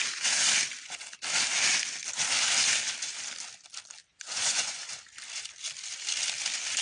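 Dry fallen leaves crunching and rustling in irregular bursts, with a short lull about halfway through.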